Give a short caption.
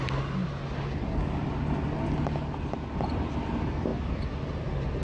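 Four-wheel-drive vehicle's engine running steadily while it drives slowly over a rough stony track, heard from inside the cab, with a few sharp knocks and rattles from the vehicle jolting over rocks.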